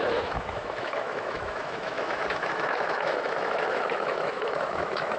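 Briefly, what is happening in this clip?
Skateboard wheels rolling over concrete paving slabs, a rough rumble that swells and fades as riders pass, with a few sharp clacks of boards striking the ground.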